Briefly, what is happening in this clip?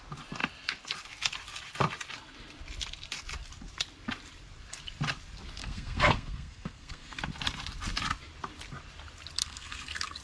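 Cleaning and cutting up barracuda: irregular knocks and taps of knife work, with water dripping and splashing over the fish.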